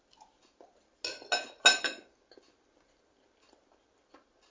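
Cutlery and dishware clinking at a meal: a quick run of four sharp clinks with a short ring, a little over a second in.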